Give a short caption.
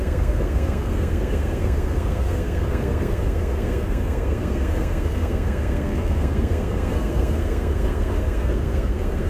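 1987 Chevrolet Caprice cruising at highway speed: a steady low rumble of engine, exhaust and tyre noise, heard from inside the cabin.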